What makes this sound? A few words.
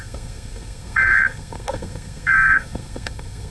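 EAS tones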